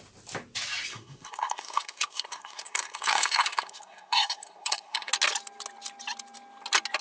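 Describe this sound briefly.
Irregular metallic clinks, clicks and knocks from a Panasonic washing machine's outer tub being fitted back into the cabinet and its suspension springs being hooked on.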